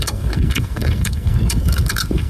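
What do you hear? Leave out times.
Someone chewing crunchy mango.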